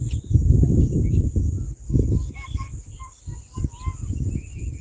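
Outdoor ambience: a steady high insect drone with short bird chirps. Low rumbling on the microphone is loudest in the first two seconds, with a thump a little after.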